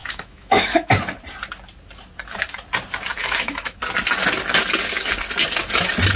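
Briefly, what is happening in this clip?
A crisp packet being handled.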